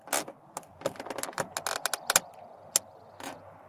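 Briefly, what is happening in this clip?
Scattered light clicks and taps of a flat-head screwdriver tip and fingers against the hard plastic door courtesy light lens and trim panel.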